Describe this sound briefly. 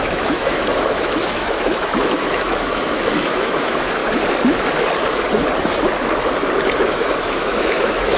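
Small, shallow stream running over a stony bed: a steady rush of flowing water.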